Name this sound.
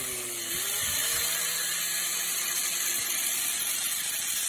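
angle grinder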